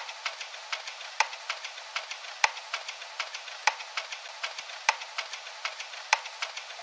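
Vinyl-style crackle and pops used as a lo-fi intro effect in an R&B track: a thin, trebly hiss of small clicks with no bass, with a louder pop about every second and a quarter.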